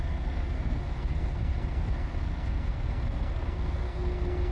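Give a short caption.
Heavy diesel engines of a tandem dump truck and a CAT 262C skid steer running steadily.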